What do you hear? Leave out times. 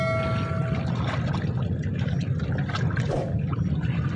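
Steady low rumble of wind and lapping water.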